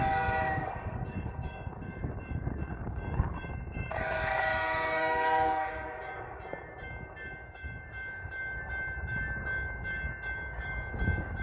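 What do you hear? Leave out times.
Approaching diesel locomotive's air horn sounding for a grade crossing.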